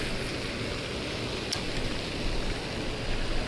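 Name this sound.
ambience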